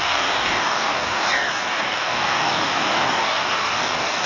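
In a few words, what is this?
ocean waves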